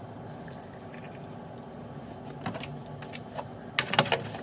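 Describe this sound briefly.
Ceramic mug and metal spoon on a tiled kitchen counter: scattered clinks, taps and scrapes as malted-milk drink powder is spooned from a jar into the mug.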